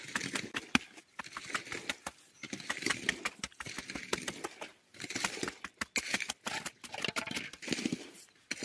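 Fresh concrete in a rebar-caged footing pit being tamped with a wooden pole: quick, irregular wet slaps and knocks as the pole is driven into the mix to compact it.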